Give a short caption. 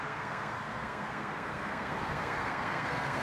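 Steady highway traffic noise that swells and eases as vehicles pass.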